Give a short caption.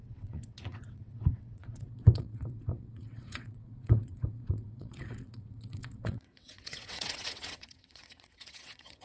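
A silicone spatula stirring a thick chili-paste marinade in a glass bowl, with sharp ticks against the glass.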